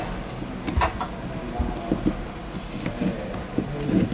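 Scattered small clicks and ticks of a smartphone display module being handled and pried at with a metal pry tool as its frame is separated from the screen; the sharpest click comes about a second in.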